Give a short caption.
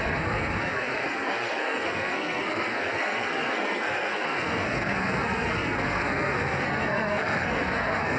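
Steady rushing noise of storm wind, with no distinct events.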